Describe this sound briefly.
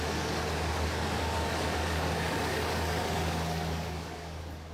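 KiHa 110-series diesel railcar idling at the platform with a steady, loud engine hum.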